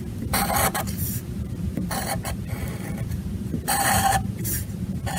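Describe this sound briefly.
Felt-tip marker drawing on paper: a faint series of short scratching strokes, often two close together, as a numeral is traced.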